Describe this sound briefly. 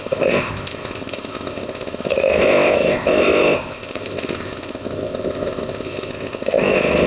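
Yamaha dirt bike engine running at low throttle.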